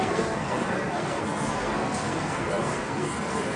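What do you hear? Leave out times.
Steady rush of airport apron noise while a Boeing 737 is pushed back by a towbarless tug.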